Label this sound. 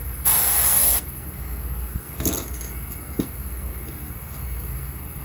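airbrush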